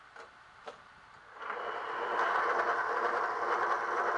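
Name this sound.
drill press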